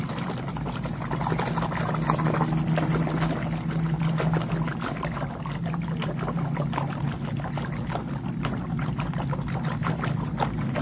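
Soapy water sloshing and splashing in a plastic basin as a hand scrubs a plastic toy airplane under the surface, a continuous run of small quick splashes.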